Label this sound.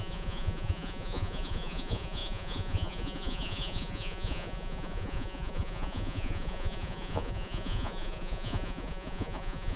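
birds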